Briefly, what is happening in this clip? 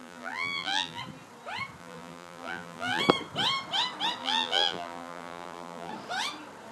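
Australian magpies calling, a long series of short rising-and-falling notes in bursts: the begging calls of a nearly full-grown juvenile being fed by its parent.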